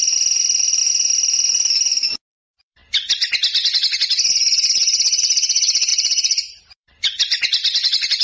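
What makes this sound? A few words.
bird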